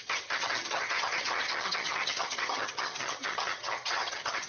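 A small audience applauding: quick, dense hand claps that hold steady through the moment.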